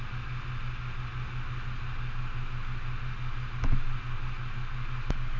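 Room tone from a desk microphone: a steady low electrical hum under faint hiss, with a soft click about three and a half seconds in and a small tick a little later.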